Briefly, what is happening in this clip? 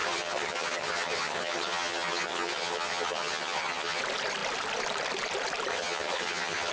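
Steady running-water sound like a flowing stream, an even rushing hiss with no change, serving as the cover sound of a subliminal audio track.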